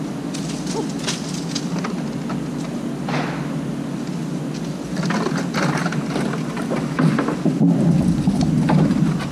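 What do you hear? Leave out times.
Eastern gray squirrel scratching and scrabbling.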